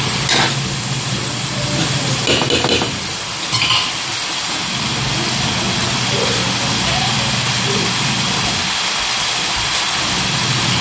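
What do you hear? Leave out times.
Vegetables (sliced kamansi and string beans) sizzling as they are stir-fried in a wok, with a metal spatula scraping and clinking against the pan.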